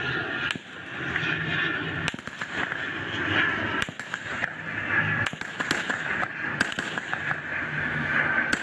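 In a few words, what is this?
gunfire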